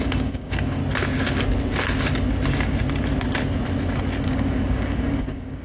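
Colored paper rustling and crackling as hands press and fold a glued paper cone, with a run of sharp crackles, the loudest about one and a half seconds in. It quietens near the end.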